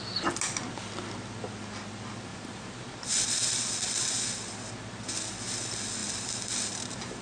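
Liquid no-clean flux sizzling under a soldering iron tip as a drop of solder is dragged along the pins of an STM32 chip: two hissing spells of a couple of seconds each, starting near the middle. A couple of light clicks come about half a second in.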